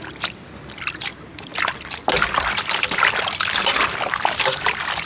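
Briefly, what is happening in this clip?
Water sloshing and splashing in an aluminium bowl as vegetables and herbs are washed and moved about by hand, in irregular bursts.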